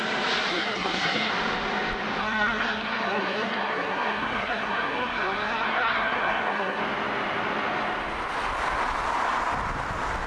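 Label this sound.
jet airliner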